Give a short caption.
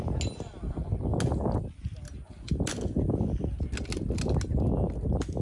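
Sharp cracks of .22 rimfire rifle shots, many of them at irregular intervals, over heavy wind rumble on the microphone.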